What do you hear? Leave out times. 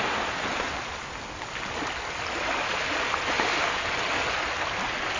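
Ocean surf breaking on a beach.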